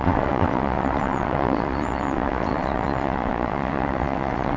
soundscape from the hill Hajek, streets Nad Kotlaskou, 23 December 2009
Prague, Czech Republic